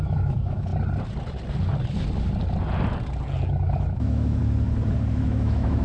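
A boat's engine running steadily as a low hum, with water and wind noise over it; the engine note changes about four seconds in.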